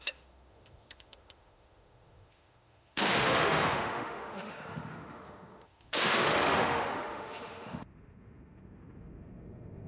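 Serbu RN50 single-shot .50 BMG rifle firing: two very loud blasts about three seconds apart, each followed by a long rolling echo that dies away. Before them come a few faint clicks of the rifle being handled.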